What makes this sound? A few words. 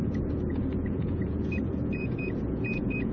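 warning buzzer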